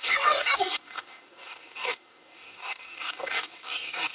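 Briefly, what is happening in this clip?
A boy's screaming and keyboard pounding played backwards, heard as garbled, raspy, unintelligible bursts broken by short gaps.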